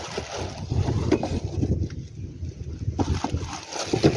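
Plastic bag crinkling and rustling as it is pulled off a speaker driver, with a few light knocks from handling. There is a quieter moment about halfway through.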